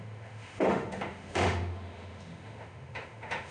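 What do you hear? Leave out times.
Knocks and clicks of a kitchen chimney hood's filter being pushed up into the hood and fitted in place.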